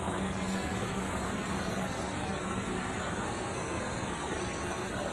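Steady rushing industrial noise of a running flat glass tempering furnace line, its blowers and roller drives going, with a low hum under it that fades about halfway through.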